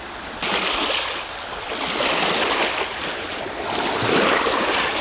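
River water splashing and washing at the bank's edge. It starts suddenly about half a second in and swells louder twice.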